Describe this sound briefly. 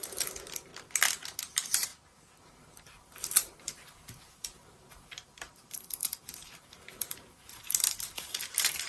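Sublimation transfer paper and heat tape being peeled off a freshly pressed metal bookmark and handled.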